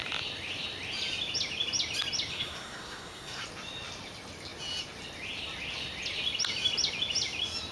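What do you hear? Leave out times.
Blue jays calling.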